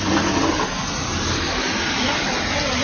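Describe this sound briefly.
Floodwater running down a city street in a steady rush, with faint voices in the background.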